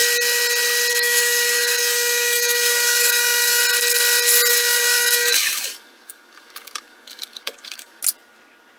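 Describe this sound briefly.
Sherline mini lathe running with a steady high whine while the tool cuts a thin metal shaft, with the hiss of cutting.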